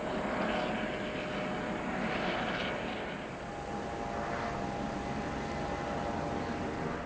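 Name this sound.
engine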